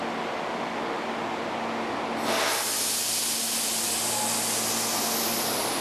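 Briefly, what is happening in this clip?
Tobu 8000 series electric train humming steadily at the platform.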